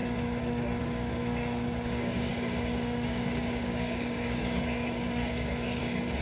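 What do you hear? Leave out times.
GE dishwasher running mid-cycle.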